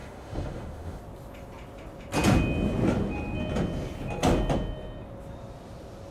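Passenger doors of a JR East E233 series 5000 subseries train sliding, with two loud thuds about two seconds apart and short chime tones between them, over the steady hum of the train's equipment.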